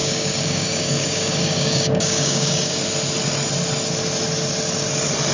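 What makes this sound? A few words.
airbrush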